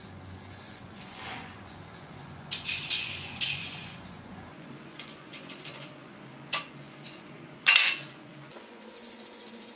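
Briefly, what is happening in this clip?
Metal clamp parts and tools handled on a steel workbench: clinks, clacks and scrapes.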